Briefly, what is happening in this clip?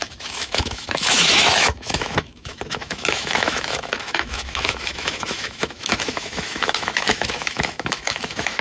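Close-up rustling and crinkling of a small paper envelope being opened by hand and its contents handled.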